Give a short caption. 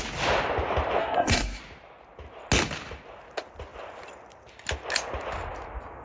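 AR-style carbine fired.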